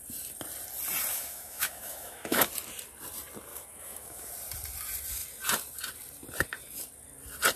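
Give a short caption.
Steel shovel being driven into grassy soil: scattered crunches and the tearing of sod and roots, with a few sharper scrapes.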